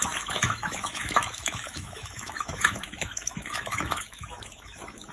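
Crowded catfish thrashing at the water's surface: a continuous churning slosh full of small splashes, loudest at first and dying down about four seconds in.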